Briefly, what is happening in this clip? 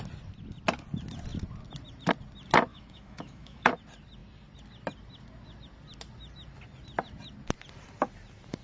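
Meat cleaver chopping catfish into pieces on a thick wooden chopping board: a string of sharp, irregular knocks.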